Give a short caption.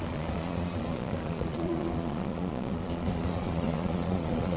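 Vintage tram ACEGAT 447 moving up close on wet rails, over steady street traffic on rain-soaked pavement.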